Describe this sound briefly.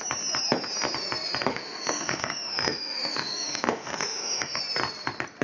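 Fireworks going off in quick succession: bangs and crackling from aerial bursts, with repeated high falling whistles throughout.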